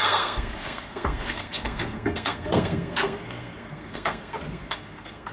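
A person getting up with a rustle of clothing, then footsteps and small knocks crossing a room. A door is opened and pulled shut, with a low thump near the end.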